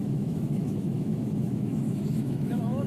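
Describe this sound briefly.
Airliner engines and airflow heard from inside the passenger cabin.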